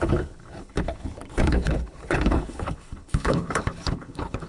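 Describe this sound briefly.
The plastic steering-column collar of a John Deere 3025E compact tractor being worked into its side track and pressed down over the steering wheel: a run of irregular plastic knocks, clicks and rattles.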